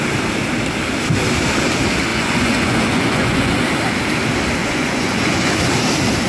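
Small Mediterranean waves breaking and washing up on a sandy beach, with wind on the microphone. A single brief thump about a second in.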